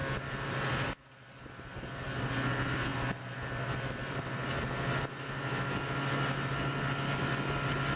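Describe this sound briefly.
Snowmobile engine running steadily while under way, heard from on the move.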